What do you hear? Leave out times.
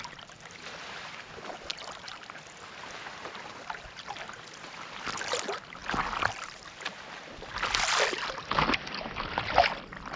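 Paddle strokes in lake water from a stand-up paddleboard.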